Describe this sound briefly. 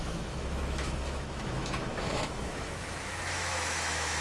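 Yellow Volvo city bus running.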